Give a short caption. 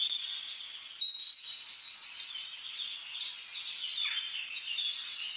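Forest insects shrilling steadily in several high-pitched bands, with a few brief chirps over them.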